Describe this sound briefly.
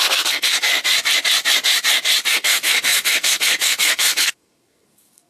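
A small rotary tool with a sanding drum runs against a wooden hammer handle, a steady grinding hiss with a thin high whine.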